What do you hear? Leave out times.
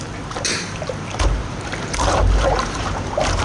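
Water splashing around a kayak and its double-bladed paddle.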